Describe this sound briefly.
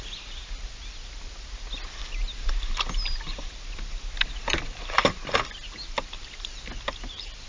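Knocks and handling sounds on a plastic kayak.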